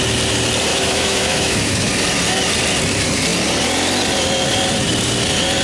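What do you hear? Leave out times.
Dirt bike engine running under load, its pitch rising and falling as the throttle is worked, over a steady rush of noise.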